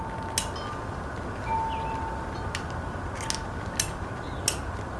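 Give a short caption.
Single-action revolver being handled: a series of irregular sharp metallic clicks as its cylinder is turned and cartridges are worked at the loading gate. Short, light ringing tones sound between the clicks.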